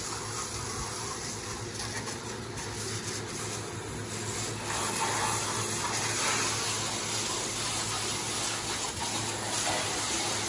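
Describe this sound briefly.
High-pressure water jet from a pressure washer spraying onto a car, a continuous hiss and splatter whose strength shifts as the jet moves over the surfaces, with a steady low hum underneath.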